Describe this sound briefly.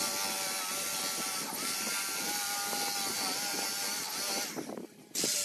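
Corded electric drill with a Forstner-type cup bit boring a concealed-hinge cup hole into pine, its motor whining steadily under load.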